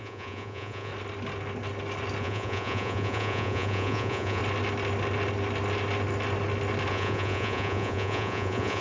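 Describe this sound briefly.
Metal clicks and knocks of a spanner and clamp being tightened on a lathe faceplate.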